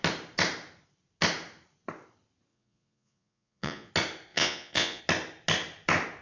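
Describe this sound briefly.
Claw hammer striking a socket used as a drift, driving a needle bearing into a Honda CB150R Pro-Link suspension linkage on a wooden block. Sharp metallic strikes, each ringing briefly.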